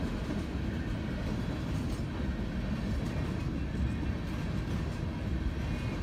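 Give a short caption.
A freight train's loaded oil tank cars rolling past, steel wheels on the rails making a steady rumble with scattered clicks.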